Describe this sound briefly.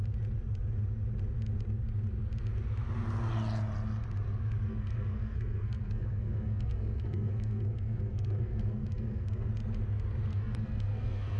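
Steady low rumble of wind and road noise on a bicycle-mounted action camera.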